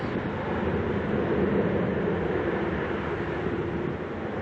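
Jet engines of a DHL twin-engine cargo jet climbing away after takeoff: a steady, broad rumble with a faint low hum in it.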